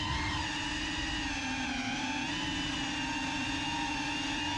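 GEPRC Cinelog 35 cinewhoop quadcopter's motors and propellers whining steadily, the pitch dipping and rising gently with the throttle.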